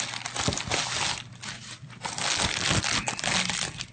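Plastic packaging bag crinkling and rustling in the hands as a media box is slid out of it. The rustle is irregular, with its loudest crinkle about three seconds in.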